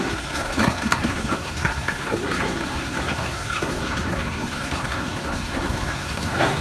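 River water splashing and lapping, with a few small sharp splashes scattered through it.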